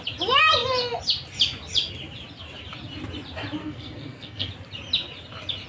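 A chicken calls once about half a second in, a drawn-out cluck that rises and then falls in pitch. Small birds chirp throughout.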